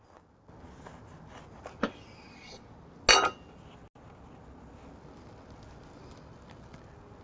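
A knife cutting through a burger on a wooden board, mostly quiet, with a light knock and then a sharp metallic clink about three seconds in.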